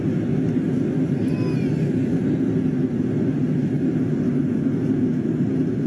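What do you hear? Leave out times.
Steady low drone of an airliner cabin in flight: jet engine and airflow noise heard from inside the cabin.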